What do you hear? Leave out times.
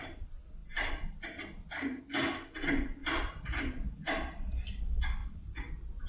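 Foil-wrapped impression pick being rocked and turned inside a brass Polar lock cylinder.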